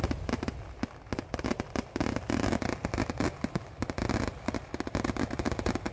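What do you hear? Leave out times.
Temple-festival fireworks (vedikettu) going off in a dense, unbroken barrage.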